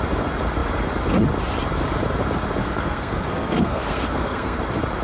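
Steady road and tyre noise heard from inside a car on a snow-covered road, with the windshield wipers giving a short low thump about every two and a half seconds, twice here.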